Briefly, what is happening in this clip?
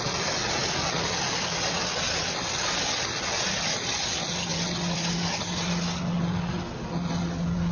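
Double-shaft shredder running under load, its cutters tearing through a hopperful of plastic film and bags over a steady motor hum.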